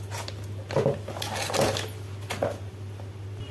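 Plastic film around a boxed PoE network switch crinkling as it is handled and lifted, with about five short, sharp rustles and knocks, the loudest about one and a half seconds in. A steady low hum runs underneath.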